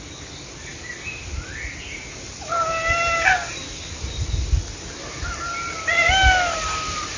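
Ginger-and-white domestic cat meowing twice: a short, even meow, then a few seconds later a longer meow that rises and falls in pitch.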